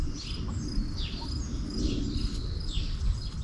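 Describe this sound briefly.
Backyard chickens clucking softly, with many short high chirps from small birds and a steady high insect trill.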